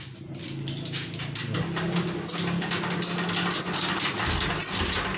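Petter single-cylinder diesel engine being hand-cranked for a start: sharp metallic clicks repeat a little under once a second from about a third of the way in, over a low steady hum.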